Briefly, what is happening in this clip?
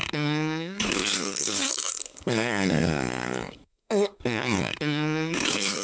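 A run of fart sounds, short pops alternating with longer buzzy, pitched ones whose pitch wavers and slides.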